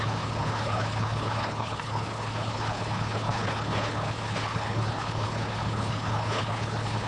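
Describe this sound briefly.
Fire apparatus engine running with a steady low drone, with several sharp knocks and faint distant voices over it.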